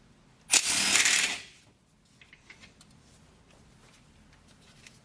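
Cordless impact wrench (Milwaukee Fuel) hammering in one burst of about a second, breaking loose a brake master cylinder mounting nut. A few faint light clicks follow.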